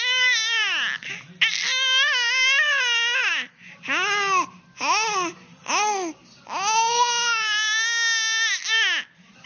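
Young infant crying in protest, upset and mad: a run of about seven high wailing cries, each rising and then falling in pitch, with short pauses between them.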